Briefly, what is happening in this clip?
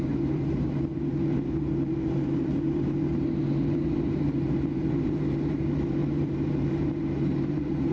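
Steady cabin drone of a Boeing 737-800 taxiing, its CFM56-7B turbofan engines running at low taxi power, heard from inside the cabin as a constant low hum.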